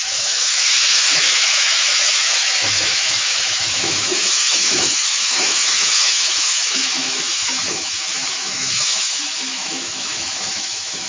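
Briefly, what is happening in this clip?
Chicken chunks frying in hot oil in an aluminium pan, sizzling steadily. A metal spoon stirs them, with a few short knocks and scrapes against the pan.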